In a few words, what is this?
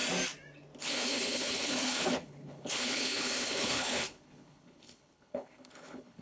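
cordless drill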